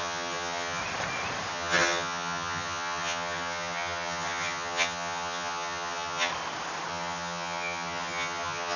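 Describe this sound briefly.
Outdoor ambience from a camcorder microphone: a steady hiss of breeze and leaves with faint bird chirps. Sharp clicks break in.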